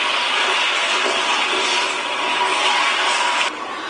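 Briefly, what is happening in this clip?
Loud steady rushing noise from the soundtrack of a projected film.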